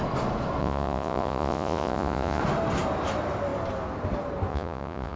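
Electric low-floor tram pulling into a stop close by. A steady rumble of wheels on rail with a few sharp clicks, and a motor whine that falls in pitch as the tram slows.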